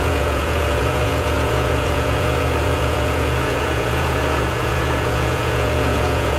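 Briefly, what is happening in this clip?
Wood-Mizer portable sawmill's engine running steadily.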